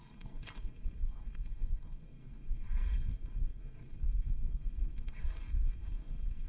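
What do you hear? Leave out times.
Low, uneven rumble of wind buffeting a body-worn camera's microphone, with water lapping against a fishing boat.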